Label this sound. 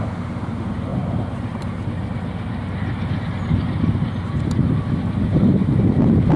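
train horn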